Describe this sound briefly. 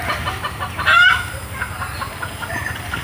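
Chickens clucking in a steady run of short notes, with a few louder hen calls.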